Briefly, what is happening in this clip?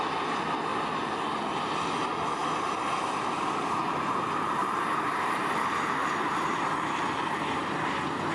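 Boeing 737 jet airliner's CFM56 turbofan engines running at low taxi power as the plane taxis past, a steady jet hum.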